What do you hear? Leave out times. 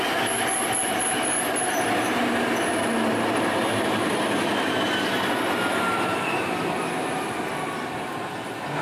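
Alstom Citadis Dualis tram-train running past along the platform: a swelling rush of wheels on rail and traction motors.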